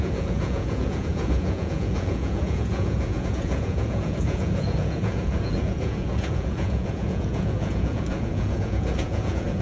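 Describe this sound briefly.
Narrow-gauge open passenger car rolling along the track: a steady rumble of wheels on rail, with a few light clicks.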